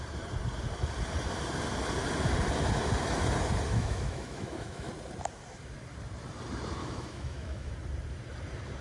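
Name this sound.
ocean waves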